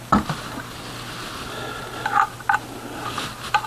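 A few sharp plastic clicks and knocks from a USB power adapter and its cable being handled: one clear click about a third of a second in, then several lighter clicks in the second half.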